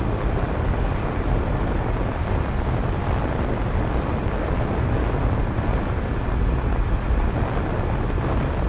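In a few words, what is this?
car interior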